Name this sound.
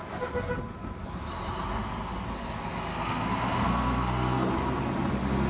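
bus engine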